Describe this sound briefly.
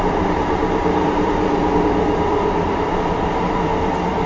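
JR Hokkaido 733 series 3000-subseries electric multiple unit running at steady speed, heard from inside the car: a constant rumble of wheels on the track with steady humming tones from the running gear.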